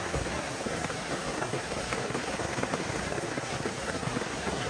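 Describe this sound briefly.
Heavy rain pouring steadily onto grass and forest foliage, a loud, dense, even hiss.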